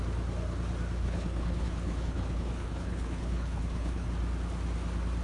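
A fishing boat's engine running steadily under way, heard on board as a constant low drone.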